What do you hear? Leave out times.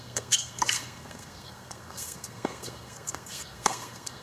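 Tennis rally on a hard court.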